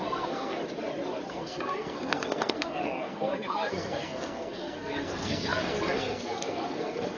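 Indistinct chatter and calls from players and sideline spectators on an open playing field, with a couple of sharp clicks about two and a half seconds in.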